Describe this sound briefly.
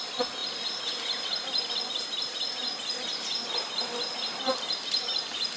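Tropical insects buzzing in a high, steady chorus.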